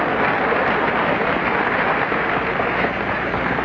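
Lecture-hall audience applauding after a joke, a steady clapping that starts to die down near the end.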